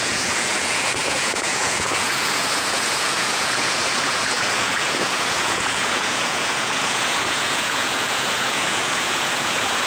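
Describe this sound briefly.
Shallow creek water running over rocks, a steady rushing hiss.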